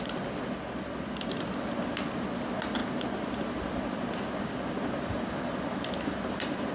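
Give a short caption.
Scattered sharp clicks of a computer mouse and keyboard, irregularly spaced, over a steady background hiss.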